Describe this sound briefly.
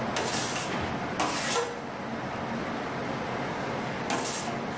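Steel trowel scraping wet joint compound across a plaster wall in about six short strokes.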